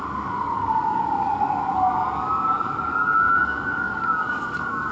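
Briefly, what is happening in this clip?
Fire engine and ladder truck sirens, two sirens wailing out of step, their slow rising and falling sweeps overlapping.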